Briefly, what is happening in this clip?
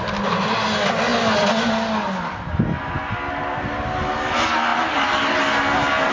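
Rally cars going flat out on a stage, one after another: the engines rev hard and shift up through the gears, the pitch climbing, breaking at each shift and dropping as each car passes.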